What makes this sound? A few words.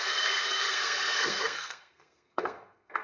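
drill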